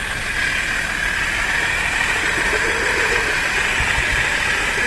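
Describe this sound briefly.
Steady rushing hiss of water heard through an underwater camera moving along the seabed.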